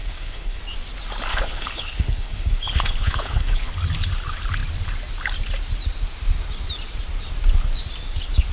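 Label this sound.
fish splashing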